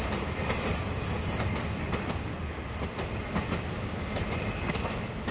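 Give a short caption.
Intermodal freight train rolling past, its flatcars carrying highway trailers: steady rolling noise of steel wheels on rail with a continual run of clicks as the wheels cross rail joints.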